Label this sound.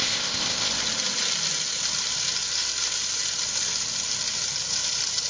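gravel pouring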